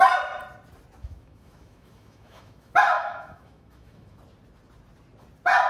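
Three short, loud shouted calls from men's voices, about three seconds apart, each lasting about half a second.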